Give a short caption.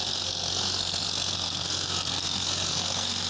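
Eicher 557 4WD tractor's diesel engine running steadily as it pulls a working rotavator through deep, flooded paddy mud.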